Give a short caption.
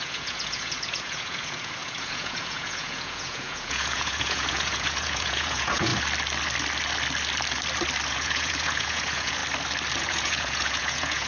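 Water pouring and trickling steadily, starting and stopping abruptly, with a few sharp knocks in between.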